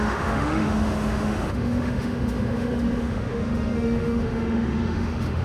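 Car driving: steady engine and road noise with a constant hum, which shifts slightly about one and a half seconds in.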